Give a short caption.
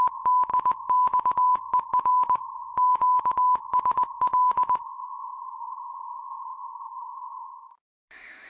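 Morse code beeps.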